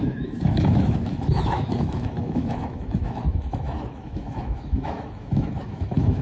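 Hoofbeats of a five-year-old mare cantering on a sand arena footing, a steady run of low, dull thuds.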